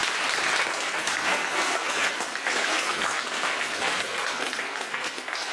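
Audience applauding, a dense patter of many hands that grows quieter near the end.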